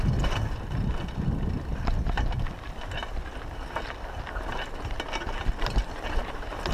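Raleigh Ascent bicycle riding over a rough, rutted dirt track: tyres on loose dirt, with scattered rattles and sharp knocks from the bike over bumps, the loudest two near the end. A low rumble fades about two and a half seconds in.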